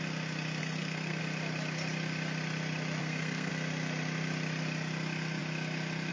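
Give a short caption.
Small petrol engine of a hydraulic rescue-tool power unit running steadily at constant speed, a continuous engine drone with no change in pitch.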